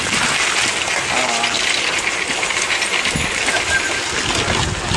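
Bicycle rattling over a rough dirt track, with steady hiss of tyre and wind noise and many small clicks and knocks.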